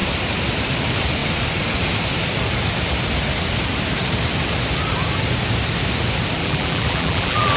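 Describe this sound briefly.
Steady heavy rush of water pouring down a water ride's drop chute into its splash pool.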